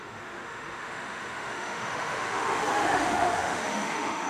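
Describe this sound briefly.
A road vehicle going past.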